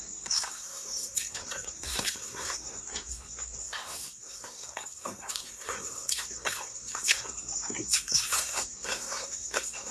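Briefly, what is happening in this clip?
Eating sounds of a curry and rice meal eaten by hand: chewing and wet mouth clicks, with hands mixing rice and pulling mutton from the bone, coming as irregular short clicks.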